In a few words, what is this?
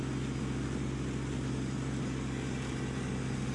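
tractor snowblower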